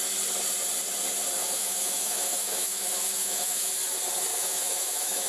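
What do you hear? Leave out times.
Cutting torch of a CNC pipe cutting machine cutting through a steel pipe: a loud, steady hiss, with a steady hum and several lower steady tones underneath.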